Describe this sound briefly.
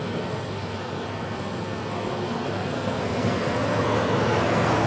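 Land Rover Defender's diesel engine running steadily as the vehicle drives along a rough forest track, growing gradually louder as it approaches and comes close.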